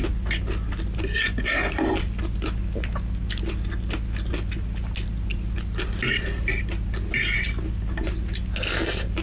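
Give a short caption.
Metal fork tapping and scraping on a wooden serving tray as the last strands of chowmein are picked up, with close-up chewing and mouth sounds between the strokes. A steady low hum runs underneath.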